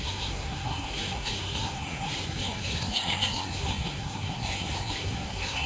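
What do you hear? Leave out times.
Many birds chirping at once, a dense chorus of short calls that starts suddenly and goes on without a break, over a low steady rumble.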